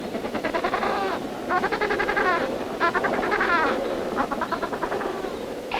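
Adélie penguins calling in a rookery: about four faint bouts of harsh, pulsing squawks, one after another.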